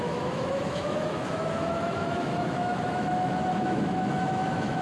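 A siren wailing over a steady background hiss, its pitch rising slowly for the first few seconds and then holding.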